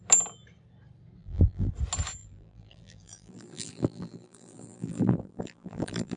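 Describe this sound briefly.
Small flat metal pieces dropping and clinking on a concrete floor.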